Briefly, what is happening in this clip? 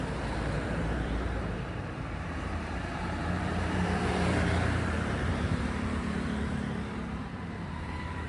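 Street traffic going past, vehicles swelling and fading.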